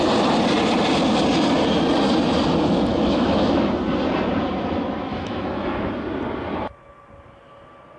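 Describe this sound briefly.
Boeing 737-800's CFM56-7B turbofan engines at takeoff power, building from a distant rumble to loud as the jet rolls down the runway and climbs past, with a whine that falls in pitch as it passes.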